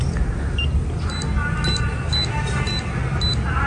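Fingertip pulse oximeter beeping in time with the pulse: short high beeps start about a second in and come roughly every 0.6 seconds. The rate marks a fast pulse of over 100 beats a minute.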